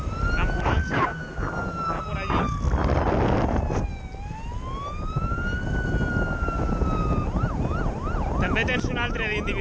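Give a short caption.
A siren wailing.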